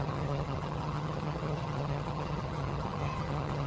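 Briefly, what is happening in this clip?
Fire truck's diesel engine idling steadily, a constant low hum and rumble with no change in pace.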